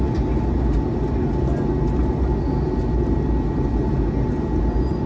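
Steady cabin noise inside an Airbus A321 in flight: the low rumble of the jet engines and rushing air, with a faint steady whine above it.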